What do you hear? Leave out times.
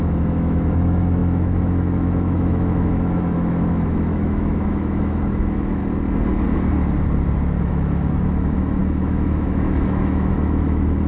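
Royal Alloy GT150 scooter's single-cylinder four-stroke engine running steadily while riding, with a rush of wind and road noise over it.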